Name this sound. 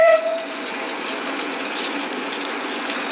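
train horn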